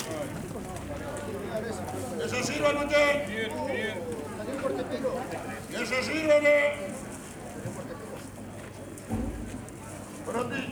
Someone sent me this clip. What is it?
Speech > Solo speech
Feriante Feria de Salto Montevideo
A vendor says "Vamo arriba" the Feria de Salto local market. A vibrant open-air market where you can find everything from fresh produce to antiques, reflecting the local culture and traditions. Recorded with a Tascam DR 03.
fair, field-recording, market, south-america, uruguay, vendor, VOCAL